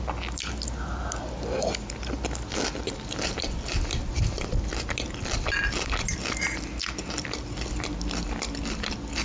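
Close-up chewing of Caesar salad made with napa cabbage: moist, crunchy bites with many small crackles and clicks.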